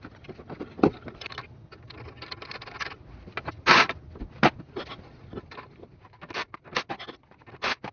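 Scattered metal clicks and scrapes of hands working at a car's front wheel hub, fitting the castle nut onto the drive axle's end. The sharpest click comes about halfway, with several more in the second half.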